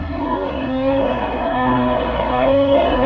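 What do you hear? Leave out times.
A low, steady engine drone.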